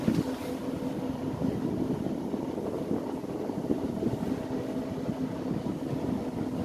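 Panasonic CS-YN9RKJ split air conditioner indoor unit running, its fan blowing air out through the open louvres with a steady low hum.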